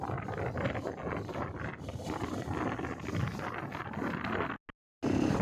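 Wind rushing over the microphone of a moving motorcycle, with the bike's running noise underneath. The sound drops out completely for a moment near the end, then comes back louder.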